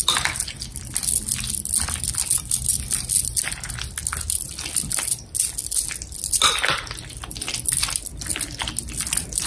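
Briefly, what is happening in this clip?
A metal fork stirring potato salad in a glass mixing bowl: repeated scrapes and clinks of the fork against the glass.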